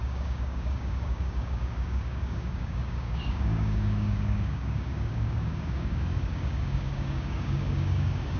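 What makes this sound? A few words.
engine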